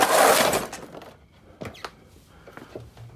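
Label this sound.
clattering objects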